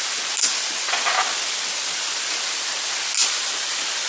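Re-Ment miniature plastic food pieces being set on a tiny plastic plate: two sharp light clicks, one under a second in and one about three and a half seconds in, with a soft scrape between them, over near silence.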